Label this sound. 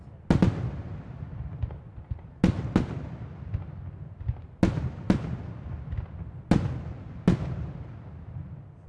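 fireworks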